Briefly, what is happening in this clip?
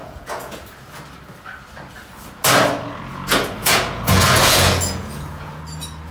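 Sheet-metal body panels of a Fiat 55-46 tractor knocking and clattering as they are carried and stood against a wall.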